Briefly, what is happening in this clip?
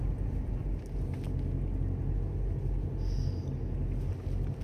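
Steady low rumble of a boat's engine heard on deck, with wind on the microphone.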